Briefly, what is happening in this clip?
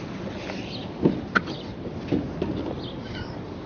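Gloved hands handling and hauling in a magnet-fishing rope, with scattered short rustles and knocks over a steady outdoor noise.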